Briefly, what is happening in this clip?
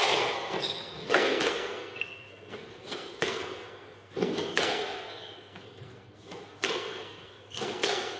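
Squash rally.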